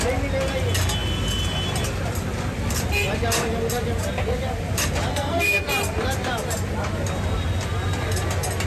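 Busy street-food stall ambience: a loud babble of voices and traffic over a steady low hum, with repeated sharp clicks of metal kabab skewers being handled and turned on a charcoal grill.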